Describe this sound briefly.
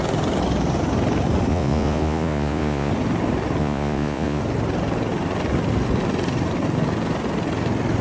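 Rescue helicopter hovering close overhead: its rotor and engine make a steady, loud noise.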